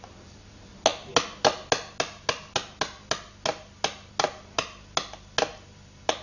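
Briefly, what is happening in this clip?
Light taps of a small hammer on a flat cannon pinion punch, driving an alarm clock's cannon pinion down onto the centre wheel: a quick pair.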